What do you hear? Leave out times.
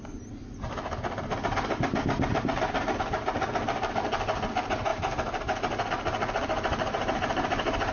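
Fingertips scratching and rubbing through long hair on a scalp, close to the microphone: a dense, rapid, crackly scratching that stops for a moment a few times.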